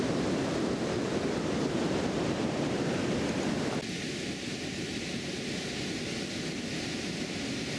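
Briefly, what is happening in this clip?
Steady rush of river water pouring over a weir.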